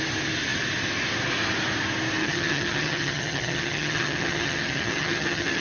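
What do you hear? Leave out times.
Industrial vacuum cleaner running steadily, drawing air through a long hose on a high-reach pole, with a constant whine over its rushing noise.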